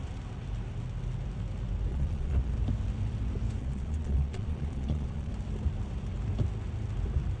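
Car cabin noise in heavy rain: a steady low rumble from the car with rain noise on the body and windscreen, and a few light taps scattered through.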